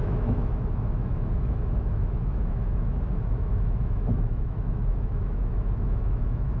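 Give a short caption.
Steady low rumble of a car driving on the road: engine and tyre noise.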